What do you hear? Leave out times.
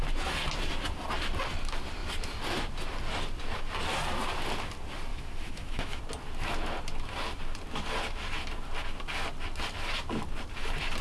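Mineral wool insulation batts being pushed and fitted between wooden wall studs: irregular rustling, rubbing and scraping.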